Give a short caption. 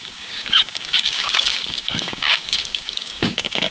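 A perch jerked up through an ice-fishing hole and landing on the ice, with a series of sharp slaps and knocks as it flops and is handled.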